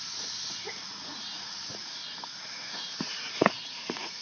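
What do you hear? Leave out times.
Steady outdoor hiss.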